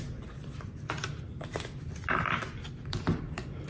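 Cards being dealt one at a time from a small deck onto a tabletop: light taps and snaps of card on card and on the table, with a louder brief rustle about two seconds in.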